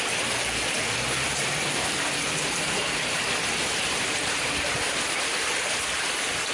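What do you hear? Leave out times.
Steady rushing and splashing of water from a small fountain bubbling up in a shallow pool.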